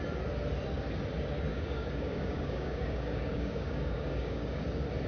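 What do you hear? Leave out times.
Industrial annealing furnace running with its burners firing: a steady, even rumble with a low hum underneath.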